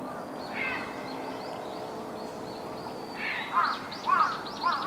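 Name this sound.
birds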